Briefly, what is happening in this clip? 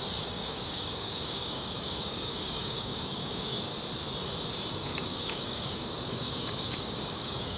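Steady, high-pitched chorus of insects.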